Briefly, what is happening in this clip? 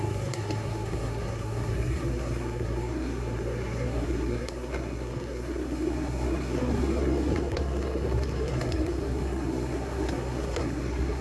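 Automatic scooter engine running steadily under way on a sandy dirt track.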